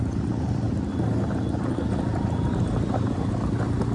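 Motorcycle engine running steadily while riding, an even low rumble.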